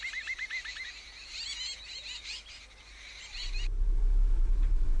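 A small bird calling: a fast run of repeated high notes, then a few scattered chirps. About three and a half seconds in this gives way to the louder, steady low rumble of a vehicle driving along a dirt track, heard from on board.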